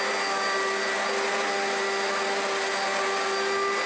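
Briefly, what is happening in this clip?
Oreck XL2 upright vacuum cleaner running steadily with a constant motor whine while being pushed along the floor.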